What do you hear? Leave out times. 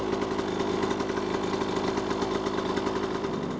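A 1987 Suzuki RM125's two-stroke single engine being ridden hard, revving up and falling off again and again as the rider works the throttle and gears.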